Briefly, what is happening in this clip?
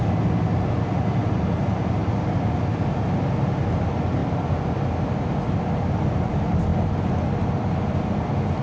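Interior noise of a Scania N230UB single-deck bus on the move: its nine-litre five-cylinder diesel engine running steadily under road and body noise.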